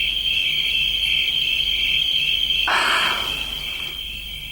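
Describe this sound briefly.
Crickets chirping steadily.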